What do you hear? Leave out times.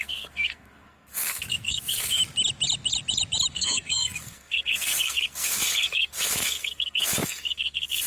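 Small birds chirping. Two short trilled bursts come first.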